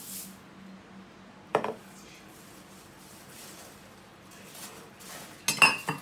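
Cornflakes tipped from a bowl rustle briefly into a glass mixing bowl, then a spatula stirs them into thick cookie dough, with a sharp knock about one and a half seconds in. Near the end, dishes clatter and clink loudly.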